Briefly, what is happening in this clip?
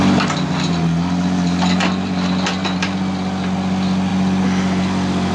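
Kubota U10 mini digger's small diesel engine running steadily as it digs out turf and soil.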